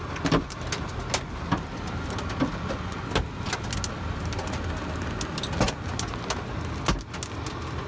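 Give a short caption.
Hailstones striking the car's body and cracked windshield, heard from inside the cabin.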